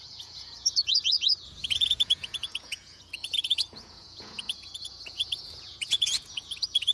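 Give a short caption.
European goldfinch singing.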